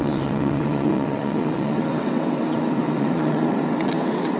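A steady low mechanical hum, a motor running at an even pitch, with a few faint clicks.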